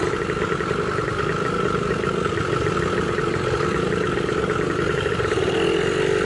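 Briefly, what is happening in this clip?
Motorcycle engine running steadily at an even, moderate speed while riding along a trail, with no sharp revving.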